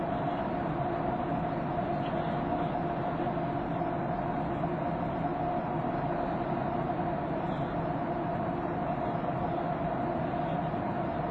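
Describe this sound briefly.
Airliner cabin noise in flight: the steady drone of the jet engines and rushing air, with a constant hum running through it.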